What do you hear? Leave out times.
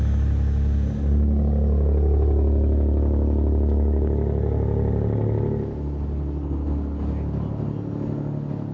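An 85-foot sportfishing boat's engines running under way, a steady low drone, with water rushing past the hull.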